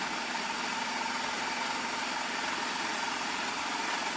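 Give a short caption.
Electric countertop food processor running steadily with a high whine, chopping cilantro with oil.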